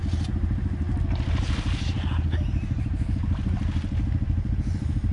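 ATV engine running steadily at idle, a low, even pulsing throughout, with a short burst of noise about two seconds in.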